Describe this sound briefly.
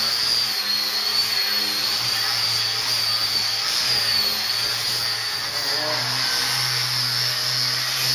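Milwaukee 4.5-inch angle grinder with a 50-grit aluminum oxide sanding disc grinding a plain steel sheet.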